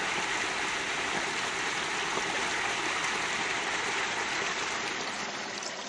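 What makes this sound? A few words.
waterfall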